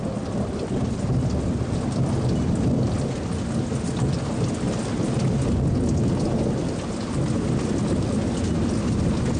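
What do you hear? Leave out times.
Heavy rain pouring.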